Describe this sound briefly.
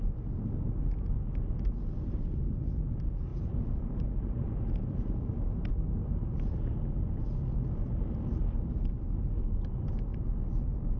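A car driving: steady low rumble of road and engine noise, with faint scattered ticks.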